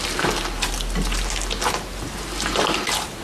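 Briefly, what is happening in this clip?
Bare hands kneading and squeezing boiled mashed potato mixed with egg in a glass bowl: irregular, wet squishing and squelching in quick uneven strokes.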